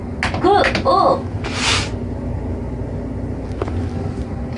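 A click from a key on a TJ Media S70F karaoke machine's button panel, followed by two short pitched sounds that bend up and down, then a brief hiss about two seconds in. After that only a low steady hum and a few faint clicks.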